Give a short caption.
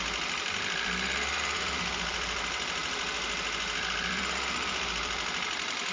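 Daihatsu Gran Max 1.3-litre four-cylinder engine idling steadily with a rough, harsh sound. The mechanic later traces the roughness to incorrect valve clearance.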